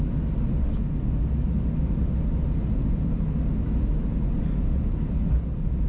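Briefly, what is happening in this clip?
Airbus A320 cabin noise while taxiing: a steady low rumble of the engines at taxi power, with a faint high whine and a couple of light clicks.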